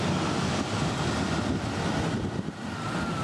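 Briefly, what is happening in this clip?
Street traffic on a cobbled hill: vehicle engines running and a vintage electric tram passing, with a faint gliding whine.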